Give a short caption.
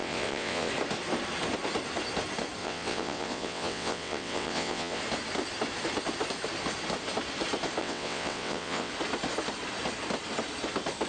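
A freight train of Taki 1900 cement tank wagons rolls past at close range, its wheels clacking steadily over the rail joints. The pair of ED45 electric locomotives at its head passes first and is loudest.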